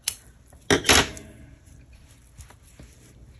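Scissors snipping off yarn ends: one sharp click, then two more about a second later, the last with a short metallic clatter, followed by faint handling ticks.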